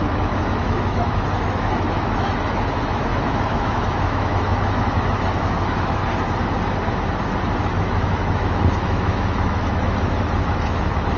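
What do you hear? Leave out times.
Diesel engine of a standing KiRo 185 series railcar idling, a steady low hum that does not change.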